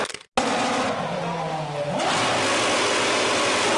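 Renault R28 Formula One car's 2.4-litre V8 engine revving on the spot. The sound cuts out briefly just under half a second in. It comes back at a lower steady pitch, then revs climb sharply about two seconds in and are held high.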